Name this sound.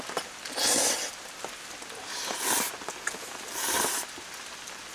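noodle slurping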